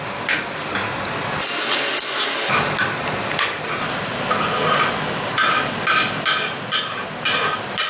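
Chopped pork brain being scraped with a knife off a wooden cutting board into a steel pot of onions frying in mangalica pork fat. Repeated sharp clicks and knocks of the knife against the board and pot rim sound over a steady sizzle.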